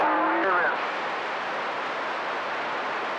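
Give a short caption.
CB radio receiver on channel 28 (27.285 MHz) picking up long-distance skip.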